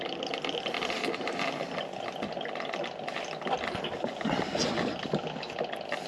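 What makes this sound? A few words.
draining liquid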